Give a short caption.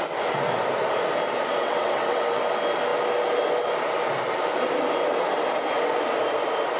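Steady whine and hum of radio-controlled model trucks' electric motors and gearboxes driving.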